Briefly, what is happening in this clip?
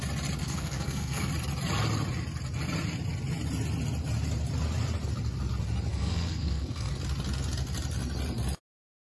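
Loud hot-rod engines running.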